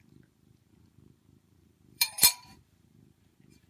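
Cat purring in a steady rhythm. About two seconds in, a metal spoon clinks twice against the ice cream bowl and rings briefly.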